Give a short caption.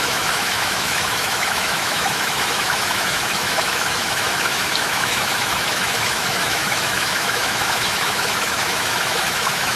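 Steady, dense hiss of falling rain.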